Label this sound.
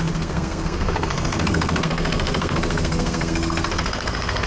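helicopter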